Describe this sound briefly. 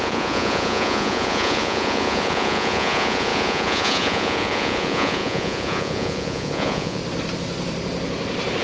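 Farm tractor's engine running steadily while it pulls a passenger trailer along a road, with a few short knocks and rattles from the ride.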